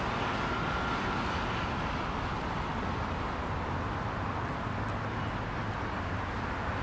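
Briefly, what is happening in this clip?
Steady traffic on a multi-lane city avenue: a continuous wash of car tyres and engines, with the hum of individual vehicles rising and fading now and then.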